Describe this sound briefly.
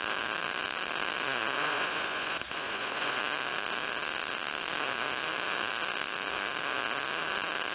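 MIG (gas metal arc) welding arc with .035 wire on an Everlast 221 set at 19 volts, running a weave pass on 6-inch schedule 40 pipe: a steady hiss.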